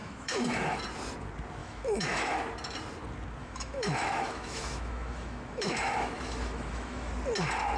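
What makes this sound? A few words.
weight machine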